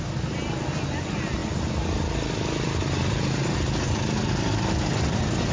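Low rumble of a passing motor vehicle, slowly growing louder.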